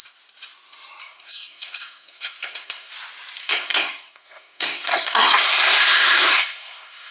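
Cordless impact wrench taking the lug nuts off a car's front steel wheel in short bursts, with sharp metallic clinks of socket and nuts in between. The loudest, longest burst of the wrench comes about five and a half seconds in and lasts about a second.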